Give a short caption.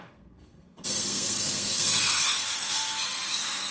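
Table saw running and ripping through small glued-up blocks of white maple and rosewood, in several loud passes with a steady motor hum under the cutting noise.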